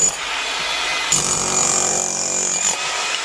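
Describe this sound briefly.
Electric demolition hammer with a chisel bit breaking out brickwork and render.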